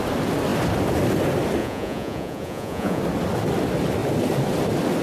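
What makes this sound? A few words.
sea waves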